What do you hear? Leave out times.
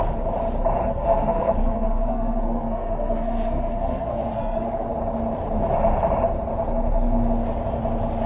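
2016 Tiara 50 Coupe yacht's engines idling while the boat lies at the dock: a steady drone with a constant hum, with a few light knocks here and there.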